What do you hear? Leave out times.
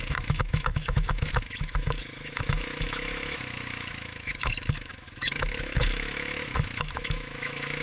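Dirt bike engine revving up and easing off again and again as the bike is ridden. Heavy low wind buffeting and frequent knocks on the helmet-mounted camera often drown it out.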